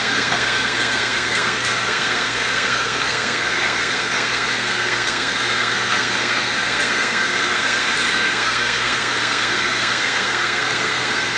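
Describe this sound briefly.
Steady machine-like whirring noise with a low hum and a few faint high whining tones, unchanging in level.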